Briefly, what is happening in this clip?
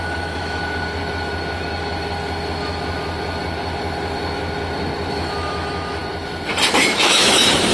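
EMD 645 sixteen-cylinder two-stroke diesels of a GP40-2 and an SD50-2 locomotive working hard.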